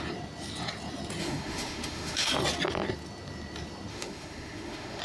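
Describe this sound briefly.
Metal spoon clicking and scraping against a metal pizza pan as sauce is spread over raw dough: scattered light clicks.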